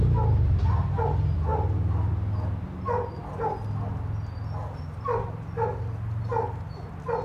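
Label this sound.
dog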